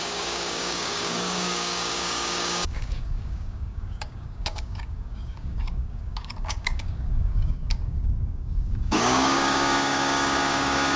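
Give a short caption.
TEANDE 3800 PSI electric pressure washer running while spraying: a steady motor-and-pump hum under the hiss of the water jet.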